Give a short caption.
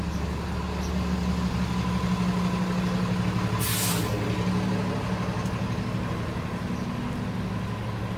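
City bus diesel engine idling with a steady low hum.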